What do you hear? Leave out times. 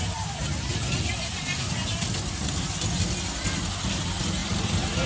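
Low, steady engine rumble of a slow-moving open-carriage passenger road train (kereta kelinci) passing close by, with people's voices chattering over it.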